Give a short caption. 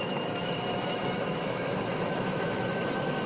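E-Z-GO Workhorse 800E electric utility cart driving along asphalt: steady running noise of tyres and drivetrain with a thin, steady high whine.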